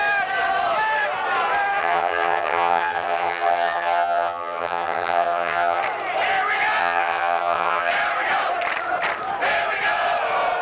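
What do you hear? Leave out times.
Large stadium crowd shouting and cheering, with many voices yelling over one another at a steady level.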